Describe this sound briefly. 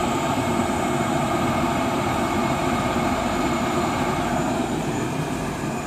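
Brötje gas boiler firing: the lit burner and its combustion blower make a steady, even roar. It is running evenly after the clogged boiler unit was replaced.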